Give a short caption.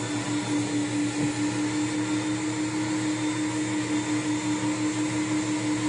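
Carpet-cleaning extractor's vacuum running steadily while its wand is drawn across carpet: a constant motor drone with a high whine over the hiss of suction.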